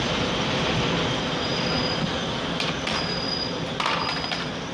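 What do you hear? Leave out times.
MTA elevated subway train running over the steel viaduct overhead.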